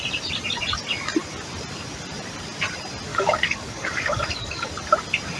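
A songbird singing faintly over a low outdoor hiss: a quick run of repeated high chirps at the start, then a cluster of varied, lower notes from about two and a half to four and a half seconds in.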